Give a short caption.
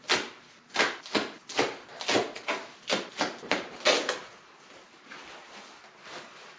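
Plastic packaging crinkling and rustling as a car shifter assembly is pulled out of its wrapping.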